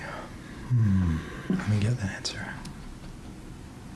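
A man's quiet voice murmuring a few indistinct sounds, from about a second in until past the middle, with faint small clicks.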